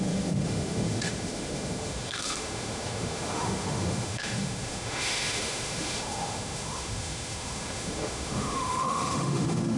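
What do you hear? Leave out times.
Thunderstorm sound.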